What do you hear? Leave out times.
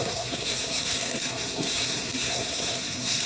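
Gasless flux-core wire-feed welding arc from a Best Arc MIG 145 running .030 flux-core wire at 18 volts on steel square tubing, making a continuous crackling sizzle as a tack is laid in an inside corner.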